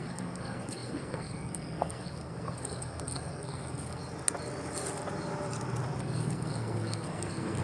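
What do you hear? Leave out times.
Background outdoor sound.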